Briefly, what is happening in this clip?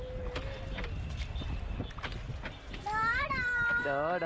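A voice holding long wordless notes.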